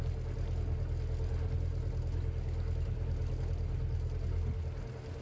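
Hired canal boat's engine running steadily with a low, even throb; the level drops slightly about five seconds in.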